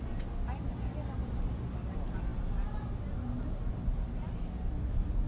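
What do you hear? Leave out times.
Busy outdoor market street ambience: background voices of shoppers and vendors over a steady low traffic rumble.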